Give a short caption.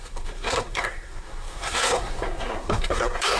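Irregular knocks and rustling from gloved hands handling gear, about half a dozen sharp knocks scattered through.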